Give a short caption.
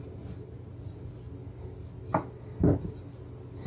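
A thin rolling pin rolling out dough on a countertop: quiet rubbing, broken by scattered sharp knocks and taps as the pin meets the counter.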